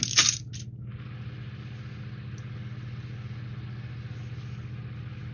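A clear plastic parts bag crinkling and rattling briefly at the start, then a steady low hum with faint hiss.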